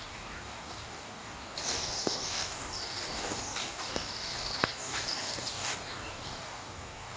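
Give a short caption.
Small birds chirping.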